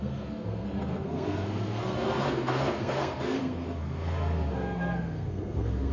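Engine of a stripped-down Jeep Grand Cherokee tuff truck revving hard, rising and falling as the truck accelerates around the dirt course.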